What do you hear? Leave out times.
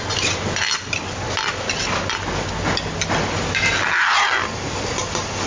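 A kitchen knife tapping and scraping as ingredients are cut and worked in a large wooden mortar, heard as a quick, uneven series of clicks and knocks.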